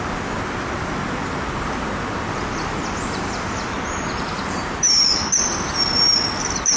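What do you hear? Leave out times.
Common kingfisher calling.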